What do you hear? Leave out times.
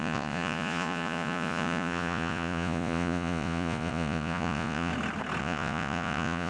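Dodge Ram wheel-lift tow truck's engine running steadily as the truck moves slowly.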